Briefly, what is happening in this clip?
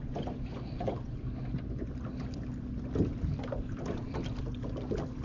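Tracker fishing boat on the water: a steady low hum with scattered small knocks.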